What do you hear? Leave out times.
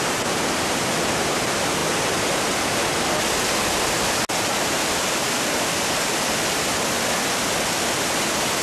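Steady loud rushing of a large waterfall, water pouring down many tiers.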